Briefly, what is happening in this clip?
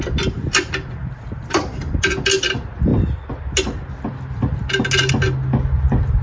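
Ratcheting wrench clicking in short, uneven runs as the nuts on a muffler's exhaust flange are tightened.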